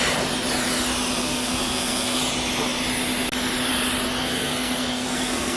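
Quick 861DW hot air rework station blowing a steady hiss of air onto a MacBook logic board chip while it is desoldered. The hiss shifts in tone from about half a second in until about five seconds in, over a low steady hum.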